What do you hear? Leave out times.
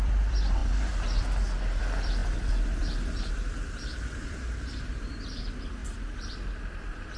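Outdoor harbourside ambience.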